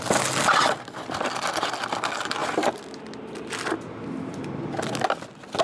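Plastic shrink wrap crinkling as it is pulled off a trading card box, fading after about a second. Then a few separate knocks and clatters as card boxes and foil packs are handled and set down on a table.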